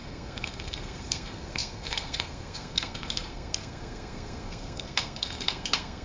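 Computer keyboard being typed on: faint, irregular keystrokes coming in short runs.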